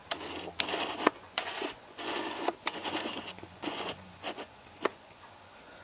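Canon BG-E7 grip's plastic battery magazine being fiddled with in the hand: a run of irregular scrapes and rubs broken by sharp plastic clicks, the sharpest a little after four and a half seconds in, then handling stops.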